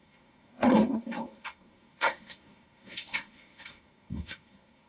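A few light knocks and clicks from small objects handled on a wooden workbench. The loudest is a single knock a little under a second in, followed by scattered fainter taps with quiet between them.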